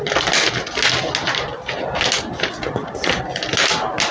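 Brown paper pattern crackling and rustling in short, irregular crackles as hands fold the slashed piece over and smooth it flat on a cutting mat to close a bust dart.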